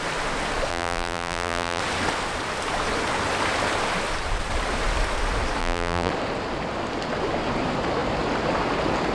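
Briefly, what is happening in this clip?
Steady rushing and churning of rough, turbulent canal water and a powerboat's wake, with wind buffeting the microphone.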